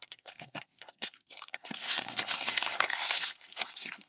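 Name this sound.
card pack wrapper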